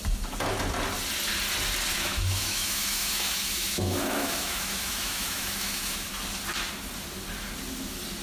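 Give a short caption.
Fish sizzling in a frying pan with a few clinks of a utensil.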